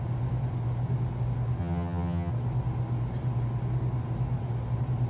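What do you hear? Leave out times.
Steady low hum of an air-conditioning unit running, unchanging throughout.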